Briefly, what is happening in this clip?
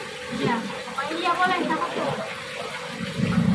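Indistinct conversation among several people over a steady trickle of running water from aquarium filters and pumps, with occasional low rumbles.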